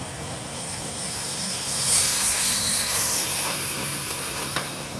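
Air hissing out of a blood pressure cuff, swelling about two seconds in and then fading away.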